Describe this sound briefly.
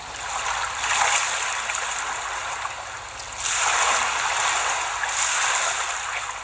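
Sea waves breaking and washing on a beach.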